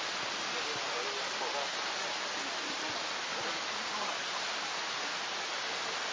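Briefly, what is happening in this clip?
Steady rushing hiss of water, even and unbroken.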